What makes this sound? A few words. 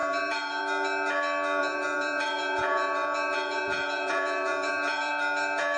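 church bell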